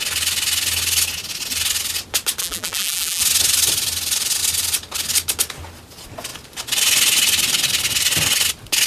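Sandpaper rubbed by hand over the end of a turned wooden piece, a scraping hiss in three long stretches with brief pauses and a few quick strokes between them.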